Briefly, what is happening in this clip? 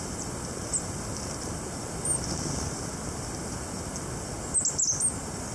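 Tits calling.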